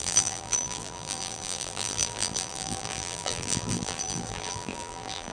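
Footsteps on asphalt with irregular light clicks and jingling as a person walks a miniature schnauzer on a leash.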